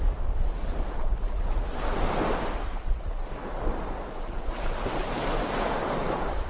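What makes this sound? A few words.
ocean waves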